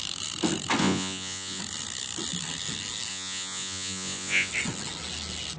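Fishing reel's drag clicker buzzing steadily as a hooked shark strips line off the reel, cutting off sharply near the end.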